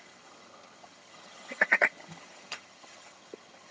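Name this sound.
duck quack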